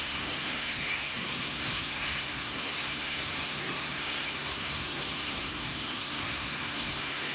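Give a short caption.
Snack packing machinery running on a factory floor.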